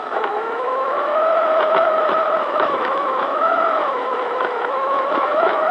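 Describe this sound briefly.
Electric RC car drivetrain whining, its pitch rising and falling as the throttle is worked, with a few knocks as the car bounces over rough ground.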